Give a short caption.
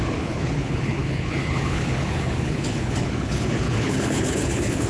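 A steady low engine hum with a background hiss.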